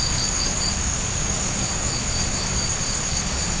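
Crickets chirping faintly: a steady high trill with a second pulsed chirp about four times a second, which pauses briefly about a second in.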